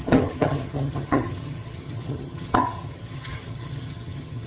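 Pork sisig sizzling on a hot cast-iron sizzling plate while a wooden spatula stirs it, knocking against the plate about five times, loudest about a third of a second in and again near three seconds in.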